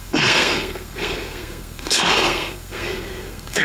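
A man breathing hard through a set of kettlebell shoulder shrugs: three sharp, forceful exhales about a second and a half apart, with quieter breaths between them.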